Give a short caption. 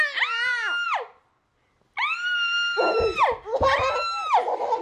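A toddler laughing and squealing in repeated bursts of giggles, with an adult laughing along.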